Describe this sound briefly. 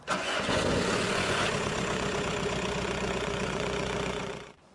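Car engine being started off a portable 12-volt jump-starter pack.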